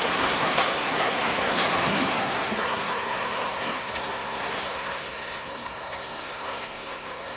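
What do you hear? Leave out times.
River water running and splashing around wild Asian elephants bathing in the shallows, with an elephant spraying water from its trunk.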